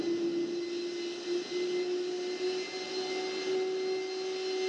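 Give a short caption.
General Electric J79-11B turbojet running at partial power, a strong steady howl riding over the jet roar. This howl is typical of the engine's original standard combustor liners and fuel nozzles and its early short-petal exhaust nozzle.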